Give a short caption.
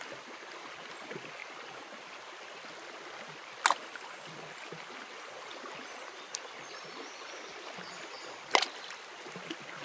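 Shallow creek running steadily over gravel, with a few short sharp splashes scattered through as a small child wading in it handles and drops rocks into the water.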